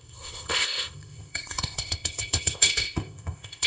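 A measuring spoon stirring in and clinking against a glass jar. A quick run of ringing clinks lasts about a second and a half, with one more clink near the end.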